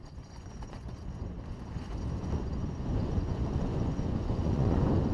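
Wind rushing over the helmet-mounted camera's microphone, with a Haro hardtail mountain bike rattling and its tyres crunching over a rough dirt trail on a fast downhill. The noise builds steadily with speed and is loudest near the end.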